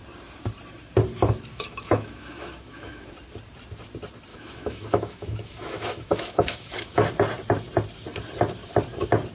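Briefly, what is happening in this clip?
A wooden popsicle stick and fingers working a thick baby-powder-and-hand-lotion slime in a small glass bowl, the stick clicking against the glass.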